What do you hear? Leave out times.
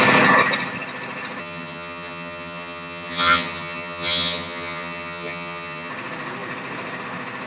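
Perlite mortar packing machine.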